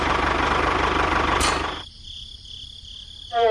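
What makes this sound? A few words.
engine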